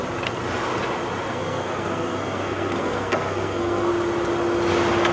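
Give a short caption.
Steady hum of an indoor arena.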